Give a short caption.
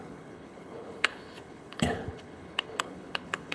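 Plastic push-buttons on a programmable floor-heating thermostat clicking as they are pressed to step the clock setting: a few separate clicks.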